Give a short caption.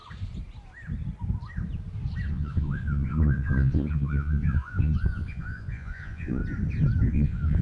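Many small birds chirping and twittering throughout.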